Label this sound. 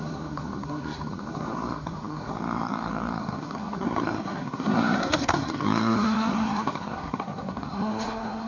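dirt bike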